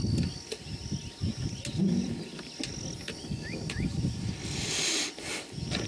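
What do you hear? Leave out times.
A bull elephant heaving itself up out of thick bush as it comes round from the dart, with irregular rustling, thumps and sharp snaps of brush. A steady high insect chirp runs underneath.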